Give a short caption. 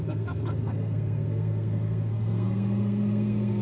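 Ford Falcon GT's 5.4-litre DOHC V8 being driven under light load.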